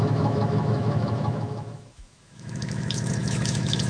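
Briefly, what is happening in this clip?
A motor barge's diesel engine runs steadily while the vessel is manoeuvred alongside a quay.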